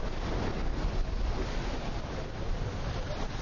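Wind gusting across the microphone over open water, a steady rushing noise with a rumbling low end.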